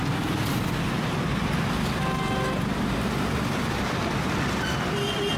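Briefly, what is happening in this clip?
Steady road traffic rumble.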